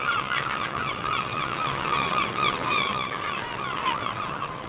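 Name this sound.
bird flock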